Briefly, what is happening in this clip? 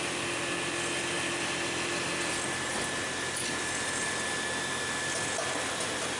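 Arburg injection moulding machine running.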